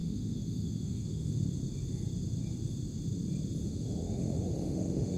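Steady high-pitched chorus of night insects over a low rumble, with a faint drone that swells and fades about four seconds in.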